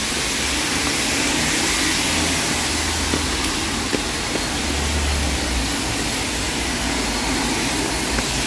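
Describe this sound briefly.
Traffic on a rain-wet city street.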